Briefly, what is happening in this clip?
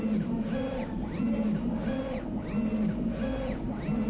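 A 3360 UV flatbed printer printing on acrylic: the print-head carriage shuttles back and forth in a steady, regular, repeating rhythm.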